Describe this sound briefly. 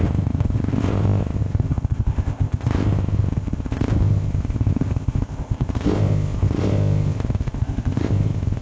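Royal Enfield Himalayan's 411 cc single-cylinder engine running through a stainless steel Greasehouse Grunt aftermarket exhaust.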